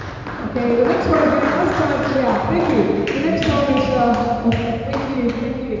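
Voices talking, with a handful of short sharp taps scattered through the middle.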